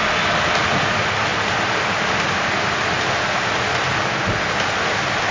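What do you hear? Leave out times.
Long HO-scale model freight train rolling past on the layout track.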